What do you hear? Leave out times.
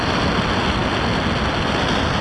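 Steady wind rushing over a camera mounted on a Great Planes Fling 2M radio-control sailplane, converted to electric, in flight.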